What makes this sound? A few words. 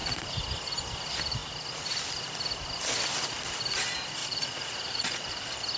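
shovel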